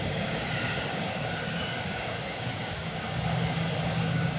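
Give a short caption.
Airliner's engines running steadily as the aircraft moves at the airport.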